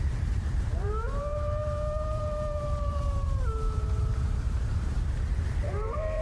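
Two wolf howls: each rises and then holds a long steady note. The first drops in pitch and fades about three and a half seconds in, and the second begins about five and a half seconds in. A steady low rumble runs underneath, and two sharp clicks come near the end.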